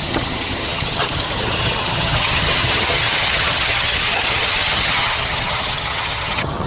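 Food sizzling on a barbecue, a steady hiss with a few faint pops, a little louder in the middle; it cuts off abruptly near the end.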